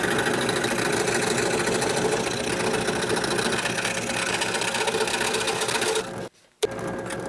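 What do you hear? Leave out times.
Craftsman scroll saw running.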